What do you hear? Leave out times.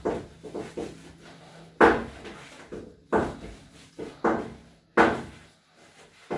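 Sponge scrubbing the enamel lid and hob of a gas cooker in short, separate strokes, with a few sharp knocks against the metal.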